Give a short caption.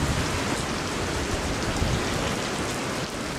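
Very heavy rain pouring down in a steady, even rush.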